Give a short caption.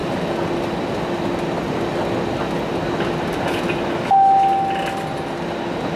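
Airliner cabin noise as the jet rolls along the runway after landing.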